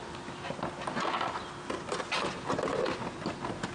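Handling noise from wiring and plastic plug connectors being fitted on a car door's plastic inner carrier: a series of short clicks and rustles at irregular moments.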